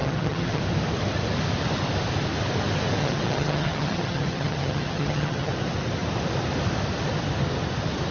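Steady rushing noise of wind on the microphone and calm water at the shore, with no voices. It breaks off into complete silence for about half a second just before the end.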